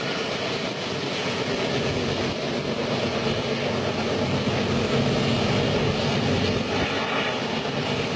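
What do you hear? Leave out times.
Steady drone of a freight train's diesel locomotives, several of them coupled together, hauling a long train along a curving mountain track.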